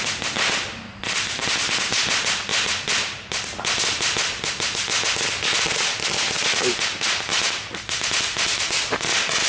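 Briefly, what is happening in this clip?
Small consumer ground firework burning, a dense crackle of rapid pops over a hiss.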